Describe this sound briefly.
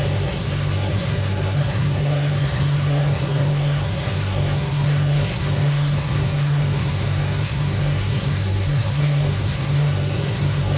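The 520-SC Snow Chucker's engine, exhausting through a vertical stack, running at a steady speed while the machine is driven, with an even low hum that does not rise or fall.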